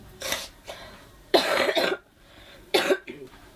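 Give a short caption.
A person coughing, three sudden coughs.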